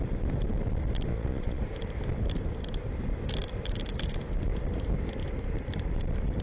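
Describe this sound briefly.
Kite buggy moving over beach sand, its run dominated by a loud, steady wind roar on the microphone, with frequent small clicks and rattles from the buggy.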